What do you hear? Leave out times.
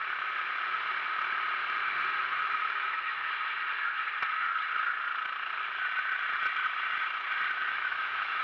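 Onboard sound of a Sodi RT8 390cc kart at racing speed: its single-cylinder four-stroke engine running under load, mixed with a steady, hissy rush of wind and track noise that changes little in pitch.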